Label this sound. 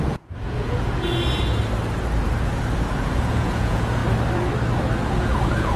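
siren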